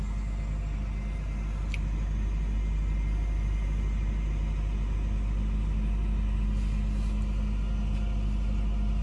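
Semi-truck's diesel engine idling steadily, heard from inside the cab as a low, even rumble, with a single faint click about one and a half seconds in.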